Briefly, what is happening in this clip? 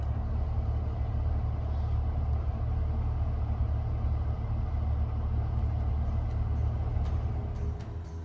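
Pickup truck engine running with a steady low rumble, heard from inside the cab.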